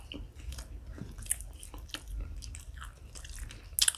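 A person chewing a mouthful of paratha and curried chicken liver close to the microphone: soft wet smacks and small mouth clicks, with a sharper smack about four seconds in.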